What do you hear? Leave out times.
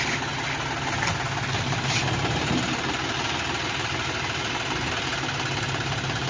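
John Deere tractor's diesel engine idling steadily, with scattered metal knocks and clanks from the rear hitch being worked by hand.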